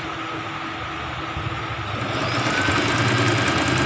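Singer electric sewing machine running steadily as it stitches a seam in the fabric, a continuous motor hum that grows louder about halfway through.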